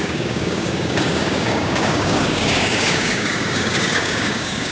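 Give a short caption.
Street noise with a motor vehicle passing.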